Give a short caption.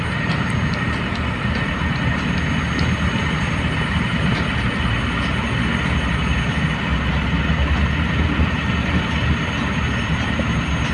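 Diesel dump truck engines running as the trucks drive across a dirt work site.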